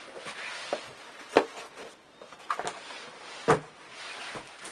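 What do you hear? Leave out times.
Shoes being handled and set down on a table: scattered soft knocks of soles landing, with rustling between them.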